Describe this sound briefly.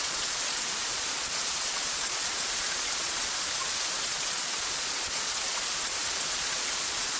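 Steady rain falling: an even, bright hiss of many drops that holds constant throughout.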